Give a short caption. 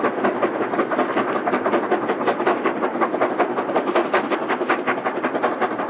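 Two QJ-class steam locomotives pulling a heavy freight uphill, their exhausts beating hard in a rapid, steady rhythm as they work the grade.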